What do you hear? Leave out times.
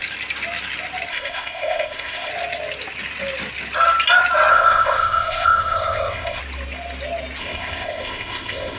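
Aquarium water trickling and splashing as a swing-arm hydrometer is dipped into a saltwater tank and fills.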